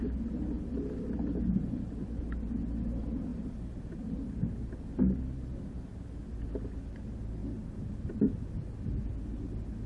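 Steady low wind rumble on an action-camera microphone, with two sharp knocks of gear against the kayak's plastic hull, a small one about five seconds in and a louder one about eight seconds in.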